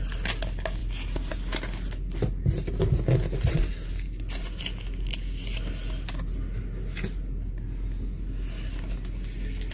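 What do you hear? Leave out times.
Plastic trading-card pack wrapper being torn open and crinkled, with the cards rustling and clicking as they are handled and flipped through.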